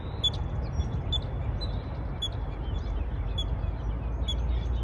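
Small birds chirping: a string of short, high chirps at uneven intervals, over a steady low rumble.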